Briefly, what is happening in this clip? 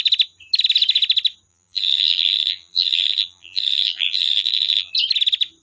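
Female prinia (prenjak) giving its long 'tir' call.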